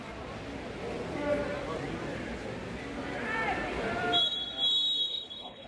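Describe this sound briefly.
Spectators talking in an echoing indoor pool hall.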